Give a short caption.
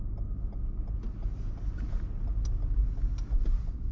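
Car driving.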